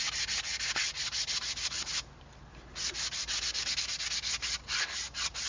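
Coarse 80-grit sandpaper rubbed hard back and forth along a wooden axe handle in fast strokes, about five a second, taking off grain raised by hot water. The strokes stop for a moment about two seconds in, then carry on.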